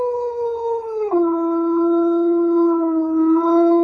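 A large pale dog howling: one long unbroken howl whose pitch drops sharply about a second in and is then held steady.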